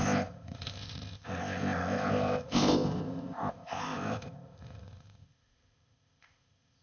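Tiger roaring and growling, a run of several rough calls with the loudest about two and a half seconds in, then trailing off to quiet.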